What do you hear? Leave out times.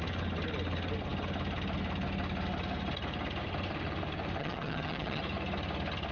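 A vehicle engine idling with a steady low hum, under continuous crowd chatter.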